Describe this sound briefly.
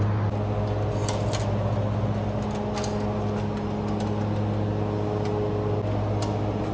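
Steady mechanical hum in a workshop, with a few short, light clicks of tools and parts being handled.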